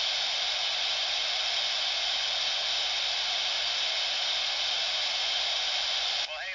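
Steady hiss of an FM ham-radio receiver with no signal on the ISS downlink: the station's transmitter is unkeyed. About six seconds in, the hiss suddenly drops as the ISS keys up, and a voice starts to come through.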